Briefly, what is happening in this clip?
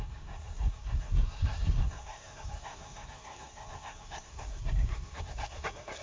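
St. Bernard panting rapidly and steadily with its tongue out, a hot dog cooling itself in the sun. Bursts of low rumble come and go underneath.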